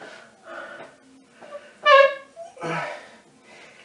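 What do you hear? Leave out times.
A man breathing hard under the effort of single-leg hip raises.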